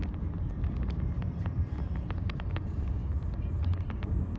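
Car cabin noise while driving: a steady low rumble of engine and tyres on the road, with frequent small clicks and rattles.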